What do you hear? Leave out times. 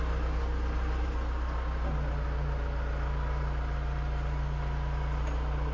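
Hino rollback tow truck's diesel engine running steadily, a constant low hum whose pitch and level shift slightly a few times.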